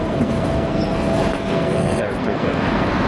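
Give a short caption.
Busy city street while walking.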